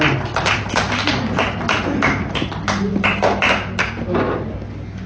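A small group of people clapping their hands unevenly, with voices mixed in. The clapping dies away about four seconds in.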